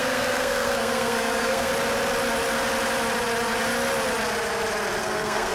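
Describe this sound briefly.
Quadcopter's four brushless motors (DYS 1806 2300kv) spinning Gemfan 5040 propellers, a steady buzzing whine picked up by the onboard camera and heavily distorted.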